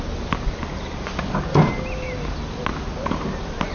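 Tennis ball machine firing topspin balls onto a hard court: a dull thump a little under two seconds in and a sharper crack about a second later, with a few light ticks between.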